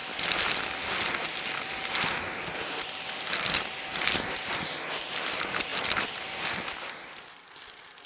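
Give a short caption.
Vacuum cleaner running over carpet.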